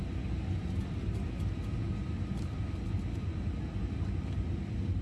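Steady low rumble of an airliner's jet engines and rushing air, heard inside the passenger cabin in flight.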